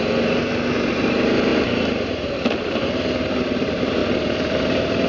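BMW G650GS single-cylinder engine running steadily as the motorcycle rides along, its note shifting a little in pitch, under a steady rush of wind and road noise.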